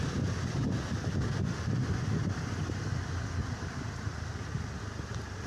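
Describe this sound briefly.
Motor scooter engine running at riding speed, with wind buffeting the microphone.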